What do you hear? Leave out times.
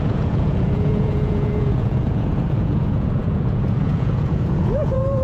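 Vespa scooters on the road, heard from a moving scooter: engine running with a steady wind rush on the microphone.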